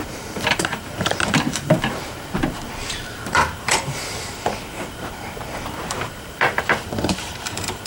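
Irregular small clicks and knocks of objects being handled and set down on a bedside nightstand, with two sharper knocks about three and a half seconds in and again near seven seconds.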